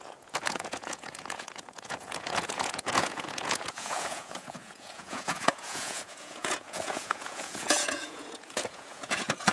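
Plastic zip-top bag crinkling and crackling as cake mix, an egg and water are kneaded together inside it by hand, in an irregular run of rustles and small clicks.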